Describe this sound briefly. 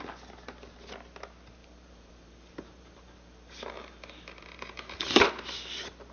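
A cardboard figure box being handled and opened by hand: a few sharp snaps and taps of cardboard, with softer rustling, scraping and sliding of the box between them.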